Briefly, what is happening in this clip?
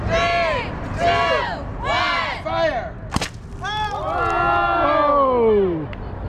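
A crowd of children chanting a countdown in unison.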